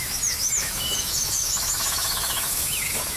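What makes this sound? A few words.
bird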